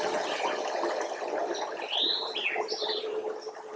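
Steady rush of a woodland creek, with a short bird call of a few sweeping high notes about two seconds in.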